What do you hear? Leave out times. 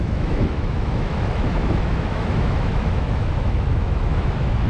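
Rough surf breaking and washing up a sandy beach in a strong northwest wind, with the wind buffeting the microphone throughout in a steady, heavy low-end rush.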